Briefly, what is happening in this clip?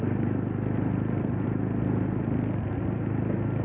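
Classic Legends Yezdi Roadster's 334 cc single-cylinder engine running under way at moderate road speed, heard from the rider's position with wind and road noise.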